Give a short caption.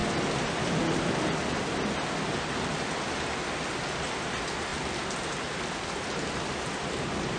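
Thunderstorm: rain falling steadily.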